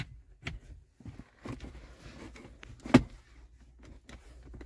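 Plastic dashboard trim panel being pressed into place by hand: a few light knocks, then one sharp click about three seconds in as it settles onto its tabs.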